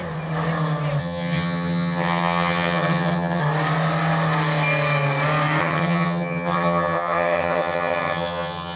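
Citroën rally car's engine revving hard through the slalom, its note held high and fairly steady with small rises and dips, then fading away near the end.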